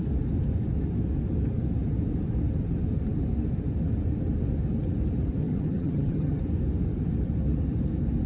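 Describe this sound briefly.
Airbus A321 airliner's steady low rumble of engines and airflow on its way in to land.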